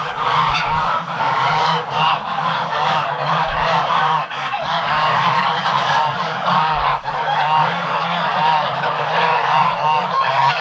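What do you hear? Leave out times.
A flock of white domestic geese honking continuously, many overlapping calls at once, with a steady low hum underneath.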